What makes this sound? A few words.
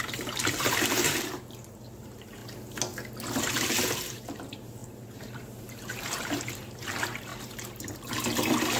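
sponge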